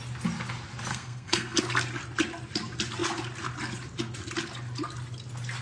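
Wet string mop being dunked and swished in a toilet bowl, water splashing and sloshing in a string of irregular splashes, loudest about one and a half seconds in.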